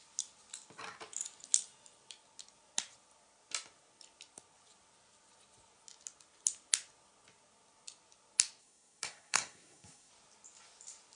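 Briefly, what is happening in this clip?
Plastic K'nex pieces clicking as connectors are snapped onto rods and set down on a wooden table: scattered sharp clicks at an irregular pace.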